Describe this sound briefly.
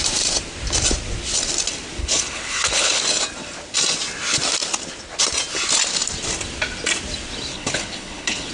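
Sawn stone blocks knocking and scraping against one another as they are handled and set down, with a shovel scraping dry dirt.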